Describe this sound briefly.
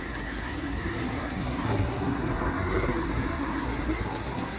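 Road traffic noise.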